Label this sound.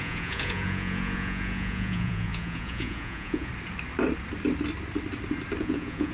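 thermostat handling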